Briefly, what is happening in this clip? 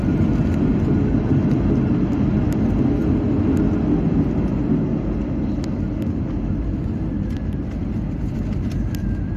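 Jet airliner's engines and rolling rumble after landing.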